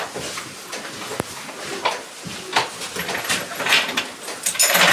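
Scattered knocks, scuffs and clatters as a barn door is opened and cows' hooves and boots move on the wet floor, with the loudest clatter near the end.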